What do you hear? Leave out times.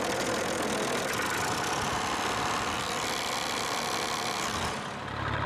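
Massey Ferguson MF 240's three-cylinder Perkins diesel engine running at idle, close-miked beside its fuel injection pump.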